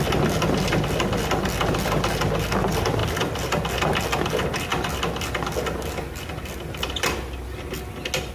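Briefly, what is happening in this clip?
Hand tools working on a snowblower carburetor as it is unbolted and removed.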